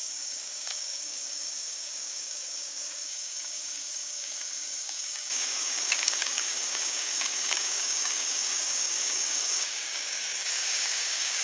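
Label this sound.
frying wok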